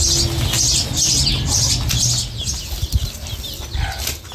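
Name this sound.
mud mixing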